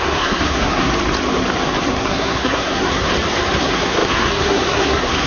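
Steady vehicle noise from riding in traffic on a wet road: an engine's hum under road and traffic noise, with a rumbling low end.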